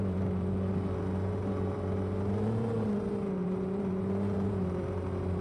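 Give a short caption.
Quadcopter's brushless motors and 6x3-inch carbon propellers whining through the onboard camera, the pitch wavering up and down with throttle changes. The owner finds these low-pitch props give too little thrust for the 900-gram frame.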